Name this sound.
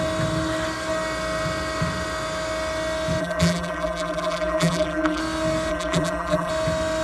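surface grinder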